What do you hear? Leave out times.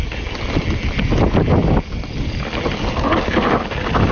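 Wind buffeting the microphone over steady rattling and knocking from a mountain bike riding over rough ground.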